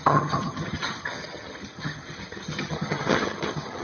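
A corgi's claws clicking and scrabbling on a hardwood floor as it runs, in quick irregular taps, with a couple of sharper knocks near the start.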